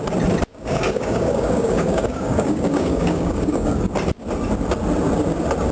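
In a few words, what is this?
steam train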